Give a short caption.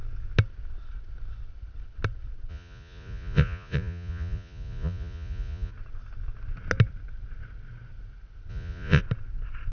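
Snowboard riding through snow, heard from a helmet-mounted camera: a steady low rumble of wind on the microphone and a hiss from the board on the snow, broken by about a dozen sharp, irregular knocks.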